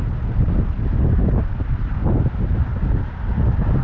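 Wind buffeting the camera microphone: a low, gusting rumble that rises and falls.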